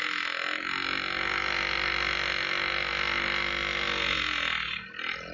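Electric grinder with a stone wheel running steadily while a piece of rubber is pressed against it and ground down to size, a steady hum under a harsh grinding hiss. The pitch sags slightly and the grinding drops away briefly about five seconds in.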